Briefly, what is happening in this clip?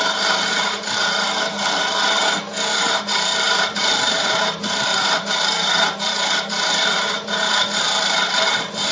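Wood lathe turning a wooden vase, a hand-held turning tool scraping the spinning wood in a continuous rasping cut with many brief breaks, over the steady hum of the lathe.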